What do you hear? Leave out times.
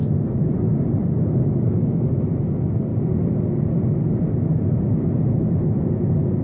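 Airplane cabin noise heard from inside the cabin in flight: the steady, low rush of the engines and the air streaming past the fuselage.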